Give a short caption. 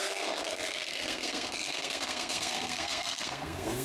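Volkswagen Golf Mk4 R32's VR6 engine accelerating hard away.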